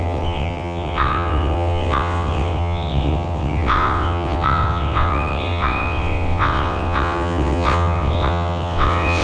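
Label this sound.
turkey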